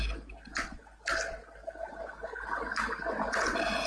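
Four sharp, separate clicks from working a computer, copying text and pasting it into another program, over a faint steady hum.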